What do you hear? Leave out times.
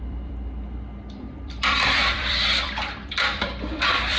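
Wet boiled chitterlings tipped from a wire skimmer into a steel pan, with water splashing and draining off them. It comes in two spells.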